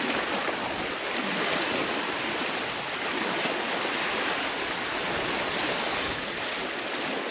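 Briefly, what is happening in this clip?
Steady rush of wind on the microphone and water moving along the hull of a sailboat under sail.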